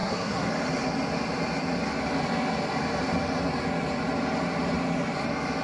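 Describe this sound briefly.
Gas heating torch flame burning with a steady, even noise and faint steady tones as it preheats the H11 tool-steel ram to 150–200 °C before welding.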